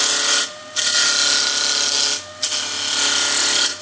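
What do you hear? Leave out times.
Charnwood W821 midi woodturning lathe running with a steady motor whine.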